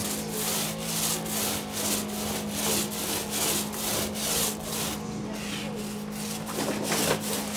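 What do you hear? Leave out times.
Hand sanding of the fibreglass-and-epoxy-coated plywood canoe hull.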